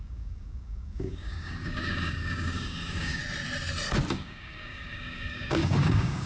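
A lit fuse hissing steadily, then two sharp bangs about a second and a half apart as a consumer firework aerial shell goes off inside an HDPE mortar tube in a wooden rack. The second bang is followed by a brief clatter of debris.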